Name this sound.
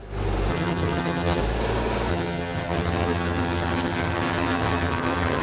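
bus engine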